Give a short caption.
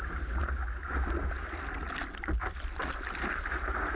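Surfboard cutting through a breaking wave: water rushing and splashing along the board, with heavy wind buffeting on a board-mounted GoPro's microphone and many short crackles of spray.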